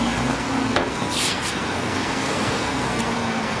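Steady car road noise, with a light click about a second in and a short hiss soon after.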